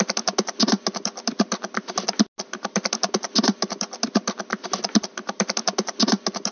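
Fast typing on a computer keyboard: a rapid, steady run of key clicks, several a second, with a brief break about two seconds in.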